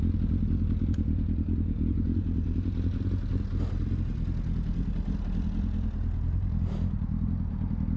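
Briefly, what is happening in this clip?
1999 Yamaha FZS600 Fazer's inline-four engine idling steadily, just started after a wash.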